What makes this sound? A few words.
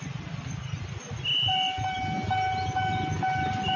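crossing bell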